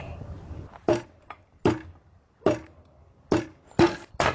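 Hammer blows on an old wooden beam: seven sharp knocks, each with a brief ring. They come about one every 0.8 seconds at first and closer together near the end.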